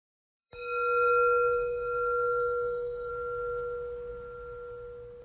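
A single struck bell, ringing with a clear tone and a few higher overtones, slowly fading away over about five seconds.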